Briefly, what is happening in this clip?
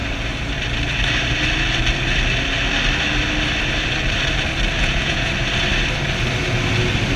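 Suzuki DR650's single-cylinder four-stroke engine running under way, heard from the bike itself. Its pitch rises and falls several times as the rider opens and closes the throttle and shifts.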